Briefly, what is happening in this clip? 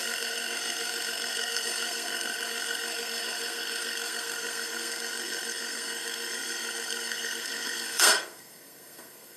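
Sharp GF-454 boombox's cassette deck: the piano-key controls clunk down several times and the tape transport motor runs with a steady mechanical hum.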